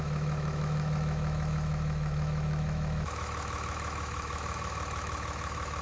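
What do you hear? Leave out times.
Dodge Ram 2500's 5.9-litre Cummins inline-six diesel idling steadily.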